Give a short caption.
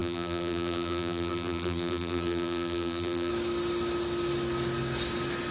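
Hydraulic power unit of a scrap metal baler running with a steady hum while the cylinders raise the baler's lid.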